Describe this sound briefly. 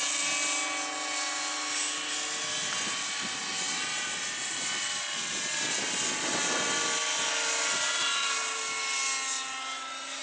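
Nitro-engined JR Vibe 50 radio-controlled helicopter.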